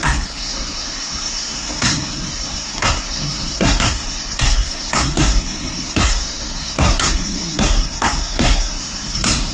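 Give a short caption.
Wood being chopped by hand with a blade.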